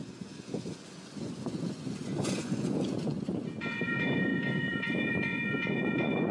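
An MBTA commuter train approaching a grade crossing, its low rumble building. About three and a half seconds in, the locomotive sounds its horn, a multi-note chord held steady.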